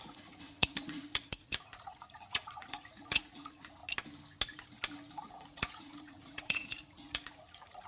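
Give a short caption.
Many hands stirring and dropping grain in basins: an irregular patter of small clicks and ticks, with a low steady tone underneath that breaks off now and then.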